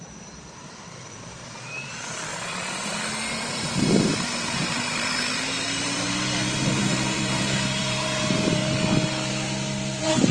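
Radio-controlled model helicopter spooling up. Its whine rises in pitch and loudness over the first few seconds, then holds steady as it lifts off, with a few brief low thumps.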